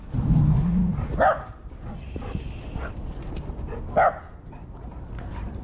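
A dog barking twice, about three seconds apart, with a lower rumbling sound shortly before the first bark.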